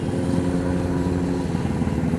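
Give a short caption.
Motorcycle engine running steadily while riding along, heard from the rider's own seat, with a fast, even beat of firing pulses.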